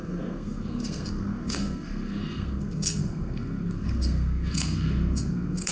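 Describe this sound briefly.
Grooming scissors snipping the hair around a dog's face in quick, irregular clips.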